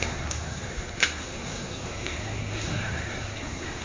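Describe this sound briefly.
Fingers squishing and mixing rice with mustard koi fish curry on a stainless steel plate.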